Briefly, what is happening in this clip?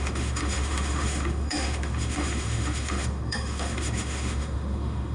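A wire whisk beating a yoghurt sauce in a bowl, a fast run of scraping and clicking as the wires strike the bowl's sides.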